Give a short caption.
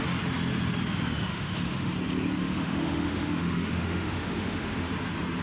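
Steady outdoor background noise: a low hum under a high hiss.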